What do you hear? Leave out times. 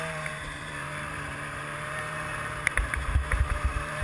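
Arctic Cat ZR 800 snowmobile's two-stroke engine ticking over with repeated sharp knocks and clatter.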